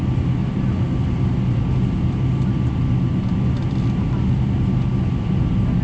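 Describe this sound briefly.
Steady cabin noise inside a Boeing 777-300ER in flight or on the move, heard from a window seat: the drone of its GE90-115B jet engines and the airflow, a low steady hum with a faint high whine above it.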